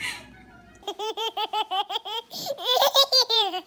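A baby laughing in a quick run of short, high-pitched giggles, about five a second, starting about a second in, with a louder, higher stretch in the middle.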